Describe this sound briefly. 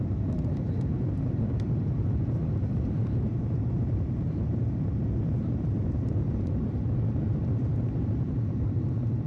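Steady rumble of engine and airflow noise inside the cabin of an Airbus A350-900 in flight.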